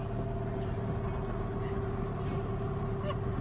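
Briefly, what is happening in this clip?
A boat engine running steadily while under way, a constant hum over a low rushing drone.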